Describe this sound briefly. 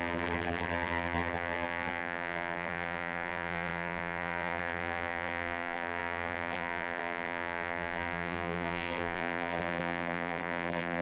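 John Deere 2720 compact tractor's three-cylinder Yanmar diesel engine running steadily while the tractor moves.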